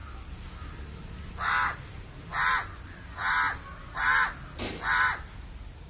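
A crow cawing five times, harsh calls just under a second apart, starting about one and a half seconds in.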